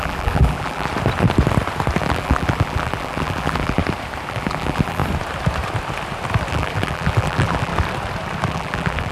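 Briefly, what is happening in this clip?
Heavy rain falling on a pond's surface: a steady hiss with many sharp, close drop strikes.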